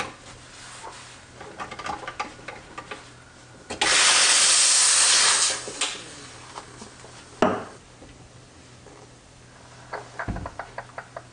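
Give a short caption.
Espresso-making sounds at a Gaggia espresso machine: light clinks and handling of metal equipment.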